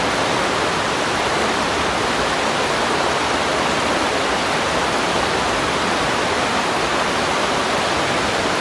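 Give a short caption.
Fast river current rushing steadily over rocks and riffles.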